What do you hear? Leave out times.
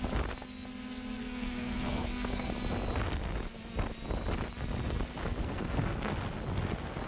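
3DR Iris+ quadcopter's four brushless motors and propellers whining steadily, heard close up from the camera on board. The pitch shifts down and wobbles now and then as the drone changes speed, with gusts of wind noise on the microphone.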